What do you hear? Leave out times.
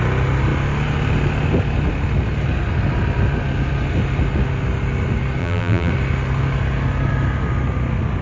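ATV engine running while riding, its note rising and falling with the throttle.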